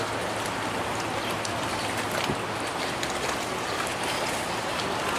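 Steady rush of water along the hull of the Thomas Rennie ferry, over the low, even hum of its engine as it comes in to dock.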